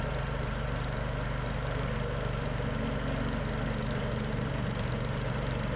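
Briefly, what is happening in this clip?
Vermeer SC252 stump grinder's engine running steadily at constant speed, with its low hum swelling slightly a few times.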